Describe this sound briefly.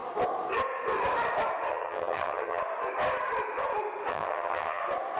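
Many dogs barking and yipping at once, a loud continuous din of overlapping barks without a pause.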